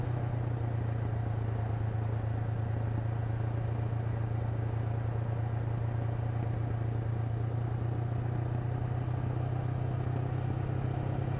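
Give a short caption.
Honda Rebel 500's parallel-twin engine running at a steady cruise, holding one even note with no gear changes, over a haze of road noise.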